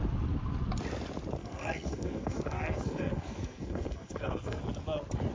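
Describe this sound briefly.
Wind rumbling on the microphone and waves washing against a small boat, with a spinning reel being cranked as a mahi mahi is reeled in.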